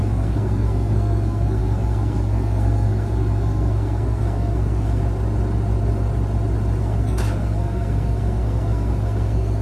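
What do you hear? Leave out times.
Steady low hum with a couple of faint clicks.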